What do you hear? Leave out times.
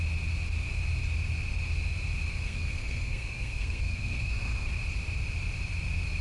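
Steady, unbroken chorus of crickets over a low steady rumble.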